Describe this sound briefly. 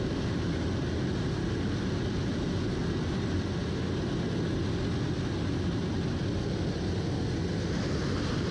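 John Deere S790 combine harvesting corn, heard close to its 12-row 712C corn head: a steady, loud mechanical noise of the running machine and its corn head taking in stalks.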